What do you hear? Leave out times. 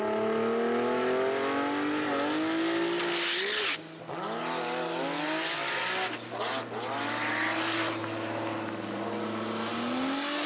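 Drag cars at full throttle.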